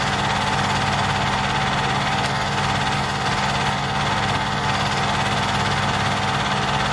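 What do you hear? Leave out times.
Film projector running: a steady mechanical whir and hum with several fixed tones, unchanging throughout.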